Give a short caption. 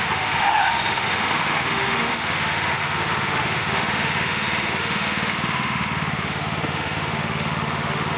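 Merry Tiller's small gasoline engine running steadily under load while its tines break up garden soil.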